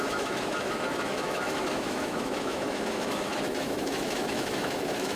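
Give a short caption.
Roller conveyor of an egg-handling line running, its rods turning and eggs rolling and clicking against them in a steady, dense rattle.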